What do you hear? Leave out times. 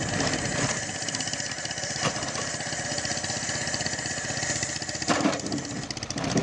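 Cat backhoe loader's diesel engine running under working load as the backhoe bucket digs and drags through earth.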